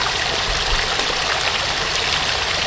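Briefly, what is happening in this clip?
Small waterfall: a steady, even rush of falling and splashing water.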